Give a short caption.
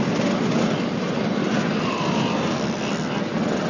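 A string of motorcycles riding past close by, one after another, engines running under load.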